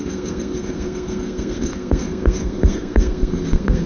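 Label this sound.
oil pastel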